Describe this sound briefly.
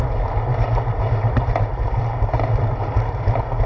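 Steady wind and road noise from a bicycle rolling along a concrete path, picked up by a handlebar-mounted GoPro: a loud, even rush with heavy low rumble.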